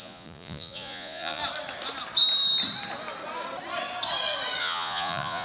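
Basketball game sounds in a gym: a ball bouncing and players' and spectators' voices, then midway through a referee's pea whistle blows once, a high warbling tone about half a second long, the loudest sound here.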